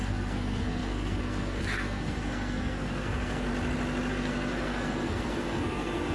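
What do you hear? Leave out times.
An engine runs steadily in a low hum, most likely the diesel generator on a wheeled trolley that powers the decorative lighting.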